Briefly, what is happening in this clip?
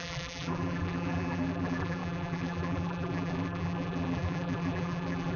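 Caterpillar 3306 inline-six turbo diesel of a crane truck running steadily.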